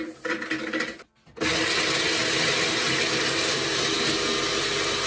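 Toasted walnuts clatter off a baking tray into a food processor bowl. About one and a half seconds in, the food processor starts and runs steadily for about four seconds, chopping the walnuts, then cuts off suddenly.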